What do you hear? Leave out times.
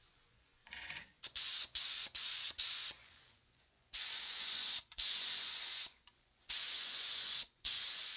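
Gravity-feed spray gun hissing as it sprays coating onto small gun parts.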